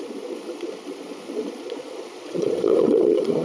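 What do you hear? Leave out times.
Scuba diver's breathing heard underwater.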